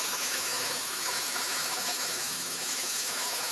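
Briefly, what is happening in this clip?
Everlast PowerPlasma 60 plasma cutter's machine torch cutting sheet metal on a CNC table: a steady hiss of air and arc, with a few brief breaks as the cut stops and restarts.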